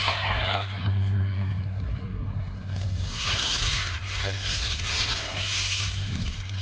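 A 1/16-scale Traxxas Slash RC truck's brushed electric motor and gears whining in bursts as it is driven over concrete, with its tyres scraping; it lands from a jump right at the start. A steady low hum runs underneath.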